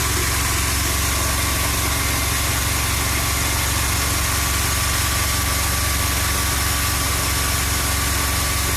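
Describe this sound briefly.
1969 Dodge A100 van's 318 V8 idling steadily while it warms up after a cold start, heard inside the cab with the engine cover off.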